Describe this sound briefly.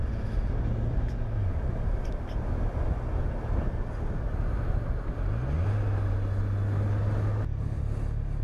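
Motorcycle engine running under wind rush while riding.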